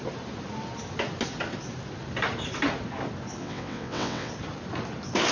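Leaves and twigs rustling and crackling in a tree in short, irregular bursts, the loudest a little past four and a half seconds in.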